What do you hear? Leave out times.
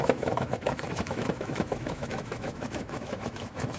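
A French bulldog pawing and scratching at a cardboard box, claws rasping and scraping on the cardboard in two long, busy bouts.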